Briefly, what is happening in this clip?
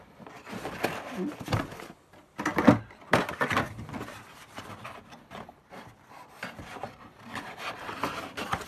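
Handling noises as items are picked out of a box: packaging and cables rustling and rubbing, with scattered clicks and knocks as things are set down.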